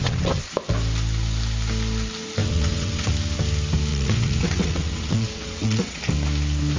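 Sliced onions and green chillies sizzling steadily in hot coconut oil in a kadai, freshly salted and just starting to sauté. There is a single short knock a little under a second in.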